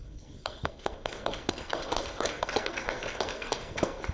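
Scattered audience applause, with the single claps distinct, dying away near the end.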